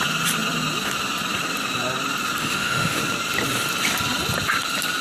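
Cicadas droning in a steady, high-pitched chorus, with faint scattered clicks over it.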